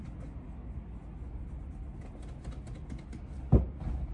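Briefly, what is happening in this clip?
Polishing cloth rubbing wax and water into a leather shoe for a mirror shine: a steady faint rubbing made of many quick small strokes, with a few knocks.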